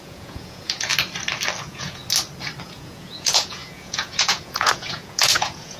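Homemade glue-and-borax slime being squeezed and stretched by hand, making a run of short sticky clicks and pops, loudest about three and a half and five and a half seconds in.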